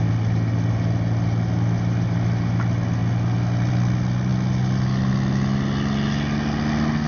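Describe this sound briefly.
Bell 47 helicopters' piston engines and rotors running in a steady low drone.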